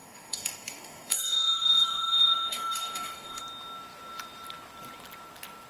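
Chrome desk bell struck once by a Brussels griffon's paw about a second in: a single bright ding whose ring dies away slowly over several seconds. A few light clicks come before it.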